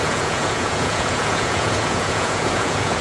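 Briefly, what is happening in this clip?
Stream water pouring over a low weir into a pool.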